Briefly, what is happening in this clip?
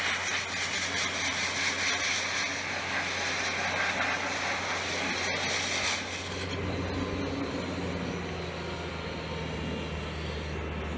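DB500 Dustless Blaster nozzle spraying wet crushed-glass abrasive onto a steel car guard: a loud, steady hiss.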